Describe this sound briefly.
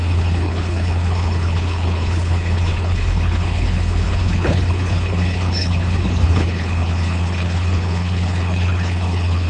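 Heavy diesel engines of earthmoving machinery, a bulldozer and a dump truck, running steadily with a low hum.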